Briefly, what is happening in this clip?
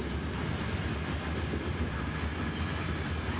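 A freight train of loaded covered hopper cars rolling past close by, a steady loud rumble of wheels on the rails.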